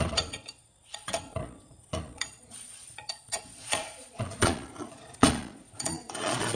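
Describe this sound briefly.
A steel wrench clinking and knocking against hydraulic fittings and a steel box as they are tightened, in irregular sharp metallic clinks with short pauses between them.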